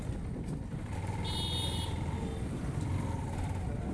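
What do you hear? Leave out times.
Wind rushing hard on the microphone while riding a Bajaj Pulsar NS160 motorcycle, its engine droning steadily underneath.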